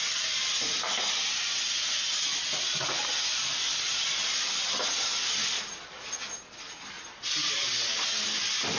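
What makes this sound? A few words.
robot motors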